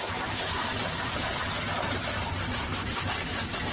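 A cloth wiping and scrubbing across a granite kitchen countertop: a steady rubbing hiss broken by small scratchy strokes.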